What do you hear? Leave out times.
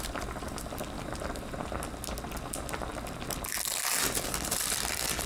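Plastic wrapping crinkling as individually wrapped cheese slices are unwrapped.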